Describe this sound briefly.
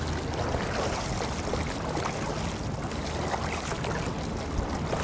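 Continuous splashing of a swimmer doing backstroke, both arms stroking through the water in alternation.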